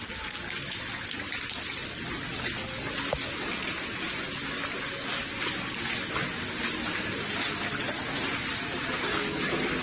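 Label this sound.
rain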